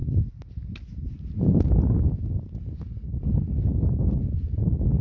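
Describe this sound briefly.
A hiker's footsteps through snow: a run of low, muffled thuds picked up close on the microphone.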